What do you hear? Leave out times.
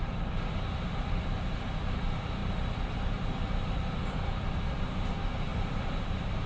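A KiHa 54 diesel railcar's twin Niigata DMF13HS diesel engines idling steadily with the railcar stopped, heard inside the passenger cabin.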